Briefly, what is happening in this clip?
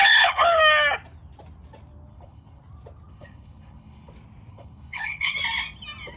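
Game roosters calling.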